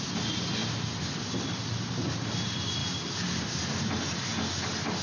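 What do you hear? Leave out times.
Hand-held duster rubbing chalk off a chalkboard in many repeated back-and-forth strokes: a faint, steady scrubbing hiss.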